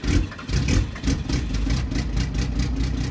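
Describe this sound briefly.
12-valve Cummins diesel in a 1993 Dodge W250 on a cold start.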